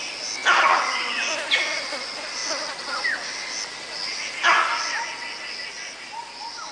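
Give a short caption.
Vervet monkey giving leopard alarm calls, mostly from one animal.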